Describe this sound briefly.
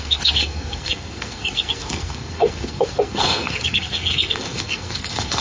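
Ducklings peeping: short, high-pitched peeps in quick runs of several at a time, coming and going.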